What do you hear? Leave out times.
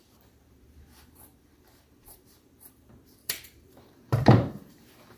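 Scissors snipping through an old welding glove, a run of small faint clicks.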